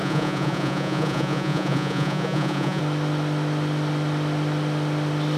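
Turbocharged RB30 straight-six in a Nissan 180SX running on a chassis dyno, held at a constant speed under steady load with an unchanging drone.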